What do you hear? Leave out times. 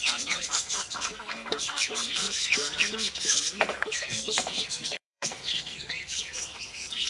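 Birds chirping busily and continuously in rapid high notes.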